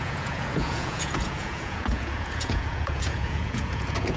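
Footsteps climbing wooden porch steps and crossing the deck, a few separate knocks with the loudest about two seconds in, over a low steady rumble.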